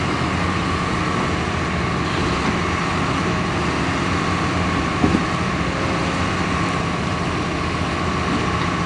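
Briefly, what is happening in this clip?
Hydraulic demolition excavator running steadily, its diesel engine and hydraulics giving a constant hum with a thin whine.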